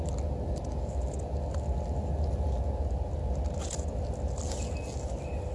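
Steady low drone of distant industrial noise, with a faint steady hum-like tone above it, which the uploader takes for a nuclear power plant. Scattered small clicks and crackles sound over it.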